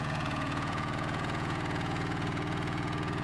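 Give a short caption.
Two-wheel power tiller's single-cylinder diesel engine running steadily under load as it hauls a loaded trailer through deep mud.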